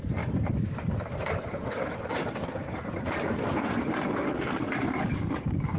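Small rail wagon's metal flanged wheels rolling along narrow gauge track and over a homemade diamond crossing: a steady rumble with a clack every half second or so as the wheels cross the gaps and joints in the rails.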